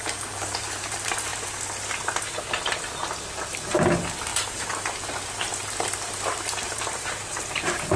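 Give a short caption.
Chicken wings deep-frying in hot palm oil, a steady crackling sizzle with many small pops. The oil is on heat set just below high.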